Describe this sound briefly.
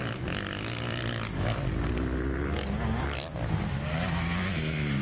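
Motocross dirt bike engines revving up and easing off again and again, the pitch rising and falling as the bikes ride the track, with more than one bike heard at once.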